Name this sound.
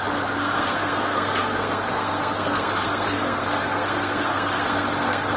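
bowl cutter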